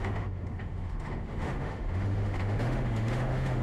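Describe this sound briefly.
A VW Golf Mk2 autocross car's engine heard from inside the cabin at race pace, very loud. The revs drop and climb again and again as the driver lifts off, changes gear and accelerates, with the pitch stepping at the gearchanges.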